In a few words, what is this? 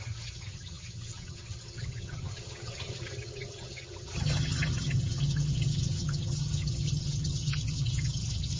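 water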